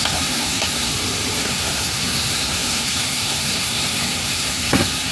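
Noodles and vegetables sizzling steadily on a hot wok, with a few sharp clicks of a metal utensil against the pan, the loudest near the end.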